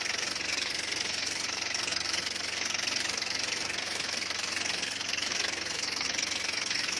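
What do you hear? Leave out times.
Motorboat engine running steadily at speed while towing a banana boat, over a constant rush of water and wind.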